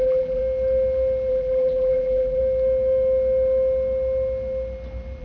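A steady, pure ringing tone with faint higher overtones, used for sound healing, holding level and then fading away about four and a half seconds in.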